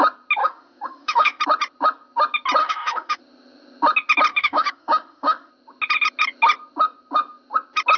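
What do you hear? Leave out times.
Moorhen calls played as a lure recording: rapid runs of short, sharp repeated notes, broken by brief pauses.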